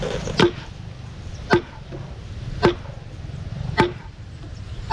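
Machete chopping at the base of a trellis post and the grass around it: five sharp chops about a second apart, each with a short ringing.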